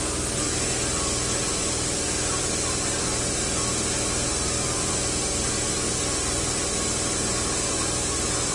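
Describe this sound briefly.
Bench combination belt and disc sander running steadily: an even motor hum under a continuous rush of noise that does not change.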